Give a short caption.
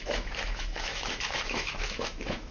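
A plastic cup sealed with a snap-on lid being shaken by hand with a cocktail mixture and no ice inside: the liquid sloshes while the plastic gives a fast, irregular run of small clicks and crackles.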